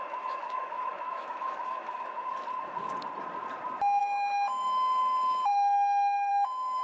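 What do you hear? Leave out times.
Ambulance siren passing close: a steady high siren tone.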